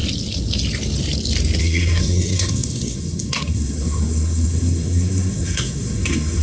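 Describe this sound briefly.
Muffled handling noise from a covered phone microphone.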